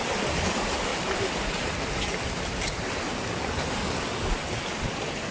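Sea waves washing over shoreline rocks, a steady wash of surf, with wind gusting on the microphone as a low rumble and a few faint ticks.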